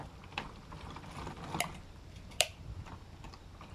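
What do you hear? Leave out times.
Miele W1 toy washing machine turning its drum slowly with water inside, giving about nine sharp, irregular small clicks over a faint background.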